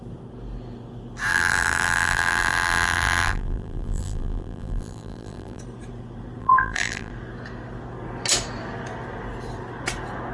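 KEMEI T-blade hair trimmer switched on and running with a steady buzz for about two seconds, then switched off. A few seconds later come several sharp plastic and metal clicks as the comb guard and the blade head are taken off the trimmer.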